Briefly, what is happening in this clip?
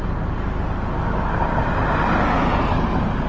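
Street traffic: a car passing by.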